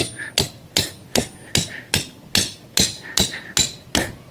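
A hammer striking a steel joining clip to drive it down over the seam between two strips of steel landscape edging. The blows come in a steady rhythm, about two and a half a second.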